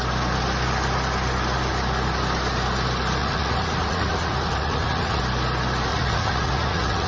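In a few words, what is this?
combine harvester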